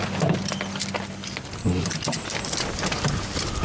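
Light metallic clicks and clinks of small metal parts and wire clips being handled, in quick irregular ticks.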